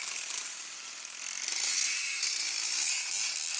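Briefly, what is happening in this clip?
Off-road motorcycle engines revving and riding past on snow, several bikes.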